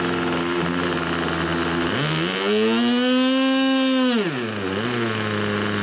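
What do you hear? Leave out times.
Nitro engine of an AquaCraft RC boat idling steadily.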